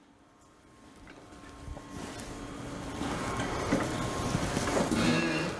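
Wheels of a hand-pushed drum depalletizer trolley rolling across a smooth warehouse floor under a full drum, with its steel frame rattling. The rumble builds steadily from about half a second in, with a few knocks near the end.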